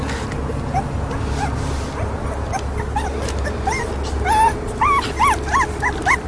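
Puppy whimpering: a run of short rising-and-falling whines, faint at first, growing louder and more frequent about three and a half seconds in.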